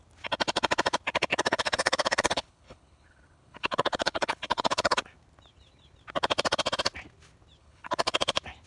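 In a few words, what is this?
hatchet handle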